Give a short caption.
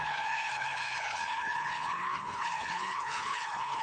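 Porsche 718 Cayman GT4 RS tyres squealing steadily through a corner, the squeal wavering in pitch.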